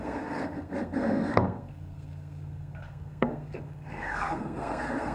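Cabinet scraper pushed along a maple board, a rasping scrape as the blade lifts shavings. Two stretches of scraping with a quieter gap between, and sharp knocks about one and a half seconds in and again about three and a half seconds in.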